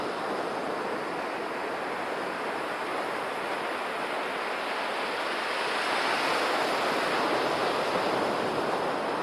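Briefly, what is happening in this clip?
Small ocean waves breaking and washing up a sandy beach at the water's edge, a steady surf wash that swells and eases with each wave.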